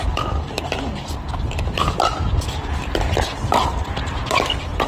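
Pickleball paddles striking a hard plastic ball in a fast doubles exchange at the net: a string of sharp pops in quick succession, some under half a second apart.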